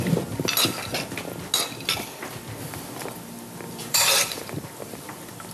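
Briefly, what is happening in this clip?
A metal spoon clinking and scraping in a frying pan as food is served out onto a plate: a few light clinks.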